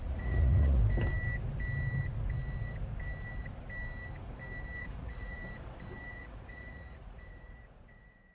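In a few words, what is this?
reversing beeper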